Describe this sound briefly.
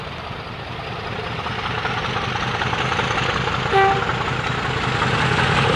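English Electric Class 50 diesel locomotive 50015 Valiant.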